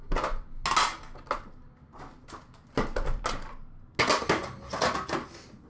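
A trading card tin being opened and its packs of hockey cards taken out and set down: several bursts of sharp clicks, clatter and rustling, loudest a little past three and a half seconds in.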